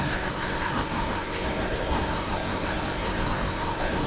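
Steady background hiss from the recording microphone, with a faint hum underneath; nothing starts or stops.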